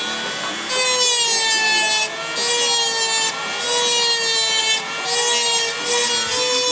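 Handheld high-speed rotary tool with a small burr grinding out cracks in a fibreglass hull's gelcoat before an epoxy repair. A steady high whine that sags in pitch as the bit bites, with gritty grinding that comes and goes every second or so as the bit is pressed in and eased off.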